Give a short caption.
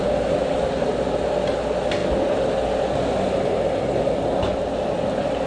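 Sauce sizzling steadily in a hot wok over a gas flame, with a few light clicks as clams and basil are tipped into the pan.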